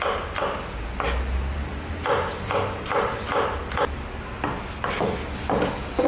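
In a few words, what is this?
knife and pepper mill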